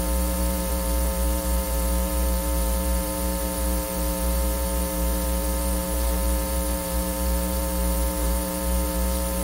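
Steady low electrical hum with a faint hiss under it, unchanging throughout: mains hum in the room's microphone and sound system.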